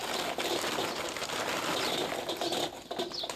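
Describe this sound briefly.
Charcoal briquettes tumbling from a sack into a small metal kettle grill, a continuous clatter of lumps knocking on each other, on the grate and on the bowl, with the sack rustling. Birds call faintly behind it.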